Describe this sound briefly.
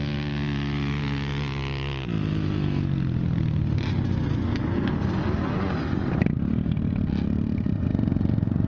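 Quad (ATV) engines running hard on a sand dune climb.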